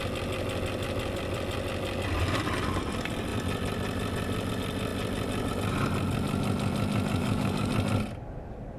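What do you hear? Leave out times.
Small vintage ANFOE tinplate electric motor running on about 4 volts from a bench supply: a steady buzzing whir from its spinning armature, brushes and flywheel.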